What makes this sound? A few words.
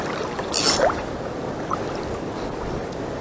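fishing reel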